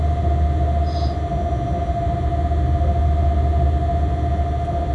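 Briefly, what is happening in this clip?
A locomotive running light along the track: a steady low rumble from the wheels and running gear that swells and eases.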